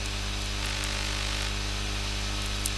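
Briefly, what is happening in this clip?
Steady electrical mains hum with an even hiss underneath, and a couple of faint ticks.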